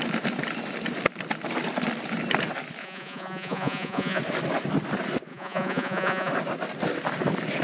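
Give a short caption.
Mountain bike rattling and clattering as it rolls fast over a rocky dirt trail, its tyres crunching on loose stones and dirt in a dense run of irregular knocks.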